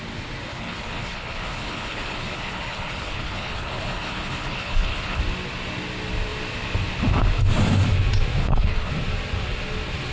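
Electric stand fan running on its highest speed, a faint steady rush with a light high whine, heard from the rear of a cardioid dynamic microphone so its pickup is weakened. Near the end, a few thumps and knocks as the microphone is handled and turned around on its arm.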